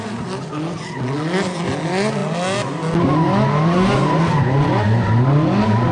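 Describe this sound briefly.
Cars drifting: engines revving up and down over and over with tires squealing.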